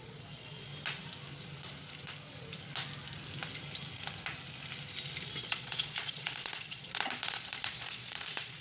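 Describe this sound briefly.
Curry leaves and mustard seeds sizzling in hot oil in a nonstick frying pan while a wooden spatula stirs and scrapes them, the tempering of spices.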